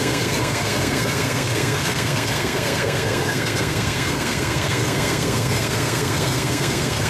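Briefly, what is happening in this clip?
A long freight train of open-top gondola wagons rolling past at speed, its wheels running steadily over the rails.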